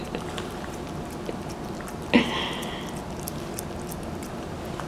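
A cat licking and chewing wet food from a plate: faint, quiet wet clicks, with one brief louder sound a little over two seconds in.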